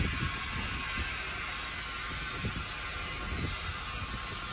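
Steady hiss of steam inside a standing steam locomotive's cab, with irregular low rumbling underneath.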